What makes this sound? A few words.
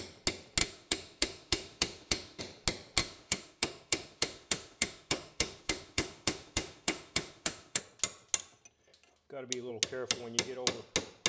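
hammer and chisel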